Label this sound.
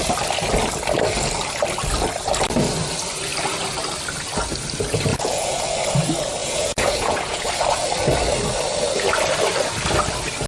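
water tap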